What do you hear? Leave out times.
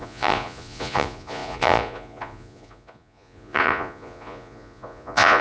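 Dishes and utensils being handled in a kitchen.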